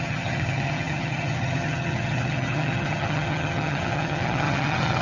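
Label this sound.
tractor engine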